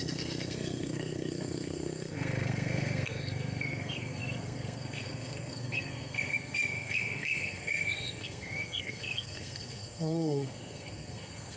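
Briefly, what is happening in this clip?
A motor vehicle passing on the nearby road.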